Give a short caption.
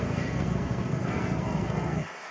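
Street ambience.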